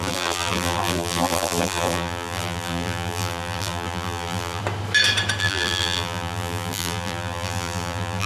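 Glass jar of gherkins being handled: rustling and knocks as its metal twist-off lid is worked open, a brief metallic clatter about five seconds in, then a few light clinks of a utensil against the glass.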